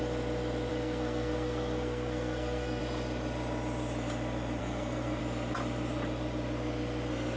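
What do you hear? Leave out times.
John Deere 1025R sub-compact tractor's three-cylinder diesel engine running steadily under hydraulic load while the backhoe slowly works to pull a tree's root ball.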